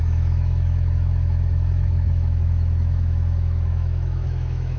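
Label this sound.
car engine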